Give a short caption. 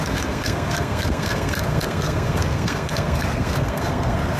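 Front stub axle of a 2012 Ford F-350 being rocked by hand, knocking and clicking in its housing. A few low knocks come early.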